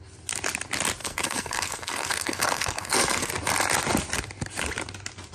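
A foil-and-plastic Panini Donruss Optic trading card pack crinkling and tearing as it is ripped open and the cards are pulled out. The crinkling starts about half a second in, runs as dense rapid crackles, and dies away about five seconds in.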